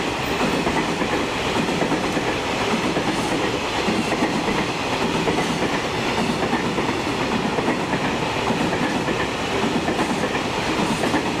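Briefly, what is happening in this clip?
Freight train's container wagons rolling past at speed, a steady rush of wheel and rail noise with the wheels clicking over rail joints.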